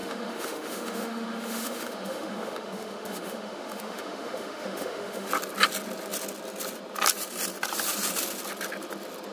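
Small resin diamond-painting drills rattling and clicking against a plastic drill tray as it is handled, in two clusters of clicks about halfway through and again a little later, over a steady background hum.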